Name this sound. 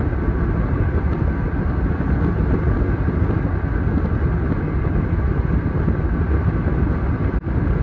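car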